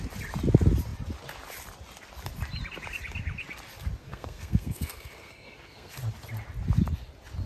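Footsteps through grass with low thumps and rustling, and a run of faint high chirps about three seconds in.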